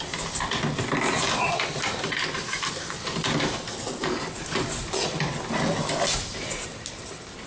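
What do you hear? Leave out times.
Cable connectors and plastic parts handled inside an open desktop computer case as the SATA and power cables are plugged back in: scattered small clicks and rattles.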